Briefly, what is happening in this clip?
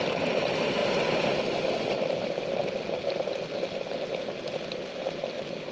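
Water gurgling steadily.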